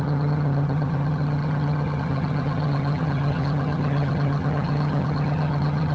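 Semi truck's diesel engine idling steadily, a low, even engine sound with no change in pace.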